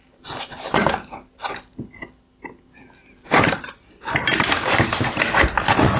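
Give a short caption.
Pliers and gloved hands working a clip on a plastic LED fog-light housing.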